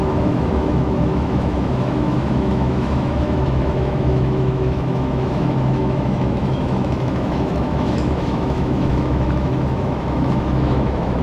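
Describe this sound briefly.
Quad chairlift terminal machinery running: a steady mechanical hum with several held tones over a low rumble.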